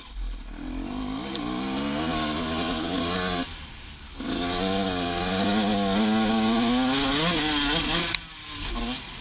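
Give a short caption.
KTM 350 EXC-F single-cylinder four-stroke dirt bike engine revving hard in repeated bursts, its pitch climbing and dropping as the throttle is opened and shut, with quieter off-throttle stretches between.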